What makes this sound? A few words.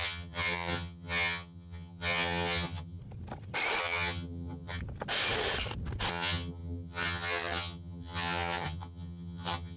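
power saw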